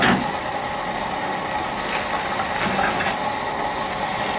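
Omelet frying softly in a small nonstick frying pan, a steady low sizzle, with a brief clatter of the spatula against the pan right at the start as it goes under the omelet to fold it.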